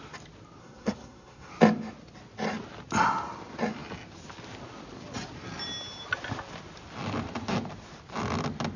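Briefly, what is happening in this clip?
Scattered light clicks, rubs and knocks of hands and a tool fitting a metal access hatch onto a snowmobile's belly pan.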